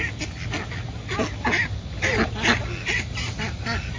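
Ducks quacking, many short calls one after another.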